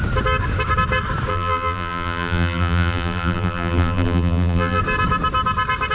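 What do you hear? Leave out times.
Bajaj Pulsar NS200's single-cylinder engine running under way in traffic, with wind rushing over the helmet microphone.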